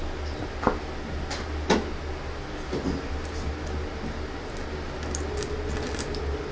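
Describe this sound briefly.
Water trickling down a thread from one drinking glass into another, with small drips and a few light clicks against the glass over a steady low hum.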